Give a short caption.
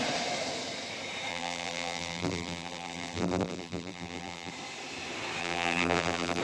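A First Great Western HST (InterCity 125) running through the station at speed.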